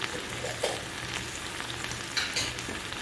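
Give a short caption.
Chicken pieces sizzling steadily in a stainless steel frying pan, with a few short sharp knocks over the top.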